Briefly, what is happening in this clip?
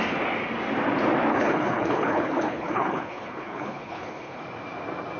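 Artillery shells exploding on a distant hillside: a long rolling rumble echoes and slowly fades.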